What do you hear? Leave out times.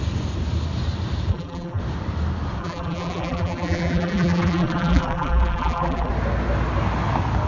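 A freight train's rumble gives way to a low, steady diesel rumble from approaching Norfolk Southern freight locomotives.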